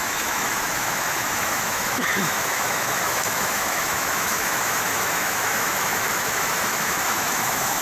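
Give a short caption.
Small rocky stream running, a steady rush of water over stones.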